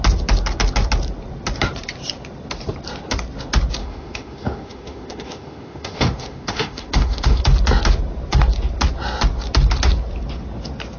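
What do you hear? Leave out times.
Quick, irregular clusters of light taps and clicks with soft thumps on a tabletop, busiest in two spells.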